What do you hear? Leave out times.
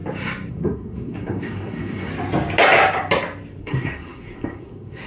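Scattered knocks and clatters.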